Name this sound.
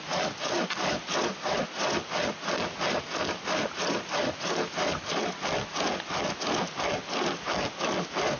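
hand saw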